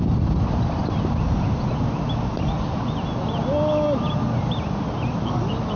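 Wind rumbling on the microphone and small birds chirping. About two and a half seconds in there is one sharp knock of the cricket ball, and a short held call comes a little over a second later.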